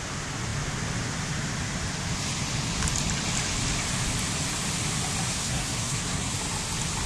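Tea poured from a steel mug into a plastic cup, a steady trickling splash starting about two and a half seconds in, over wind rumbling on the microphone.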